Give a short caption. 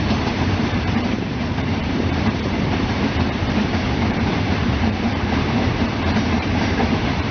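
A train of empty freight wagons rolling past on the track, a steady rumble of wheels on rail.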